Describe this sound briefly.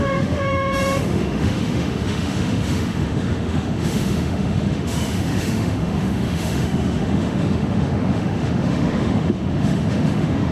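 Distant fireworks display: faint pops scattered over a steady low rumble.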